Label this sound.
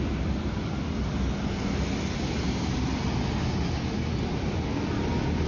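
motorcycle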